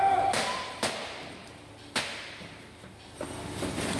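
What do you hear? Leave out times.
Knife blades chopping down on plastic cutting boards as broccolini stems are trimmed.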